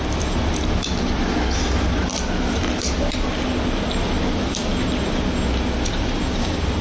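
A metal spoon clinking against a bowl now and then while porridge is eaten: several light, sharp clicks at uneven intervals over a steady low room hum.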